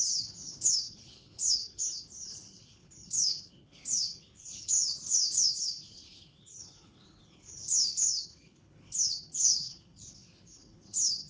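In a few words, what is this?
white-eye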